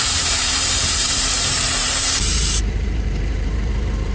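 Air hissing out of a Suzuki Jimny's tyre valve as the tyre is let down to 15 psi for off-road driving. The loud hiss cuts off suddenly nearly three seconds in, leaving a low steady rumble.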